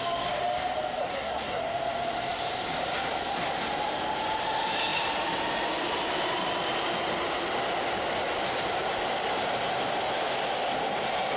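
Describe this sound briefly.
Keihan electric train in an underground station, pulling out.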